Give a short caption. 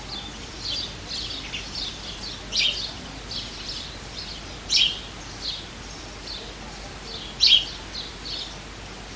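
Male house sparrow chirping.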